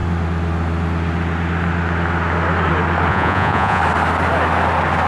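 Lexus LFA's 4.8-litre naturally aspirated V10 running steadily at low revs as the car pulls slowly away: an even low drone that grows slightly louder toward the end.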